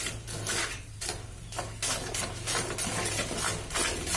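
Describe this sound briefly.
A cow being milked by hand: quick, rhythmic squirts of milk, one jet after another, hitting the milk in a plastic bucket.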